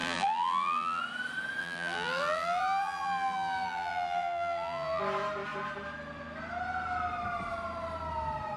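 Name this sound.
siren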